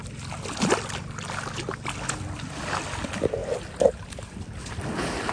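Water sloshing and splashing around an elephant swimming across a river, with a steady low rumble of wind on the microphone. A few sharper splashes, the loudest about three and a half seconds in.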